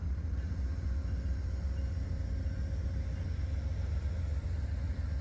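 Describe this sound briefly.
Amtrak GE P42DC diesel locomotives' engines running with a steady low rumble as the train pulls slowly away.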